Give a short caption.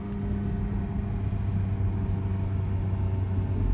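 McLaren 720S twin-turbo V8 pulling the car along, heard from inside the cabin.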